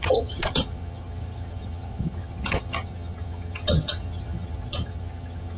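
Scattered light taps and clicks, about eight of them, some in quick pairs, from fingers tapping an interactive touchscreen panel, over a faint steady hum.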